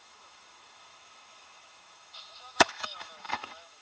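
A faint steady background, then a single sharp knock about three seconds in, followed by a quick run of smaller clicks and a brief voice sound.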